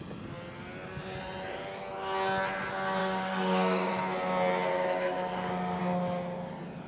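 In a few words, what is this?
RC plane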